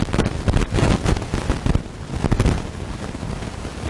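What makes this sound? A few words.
microphone noise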